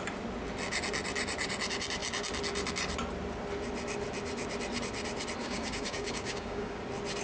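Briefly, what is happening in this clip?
Round needle file rasping back and forth around the edge of a hole in a thin plastic sheet, in four spells of quick strokes with short pauses between.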